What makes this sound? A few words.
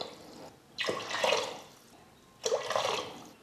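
water pouring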